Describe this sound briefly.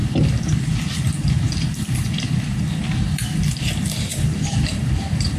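A person eating by hand: chewing, lip-smacking and light clicks of food and fingers.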